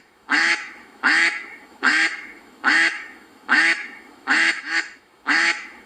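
Duck quacking: a steady series of about ten loud quacks, each a little under a second apart.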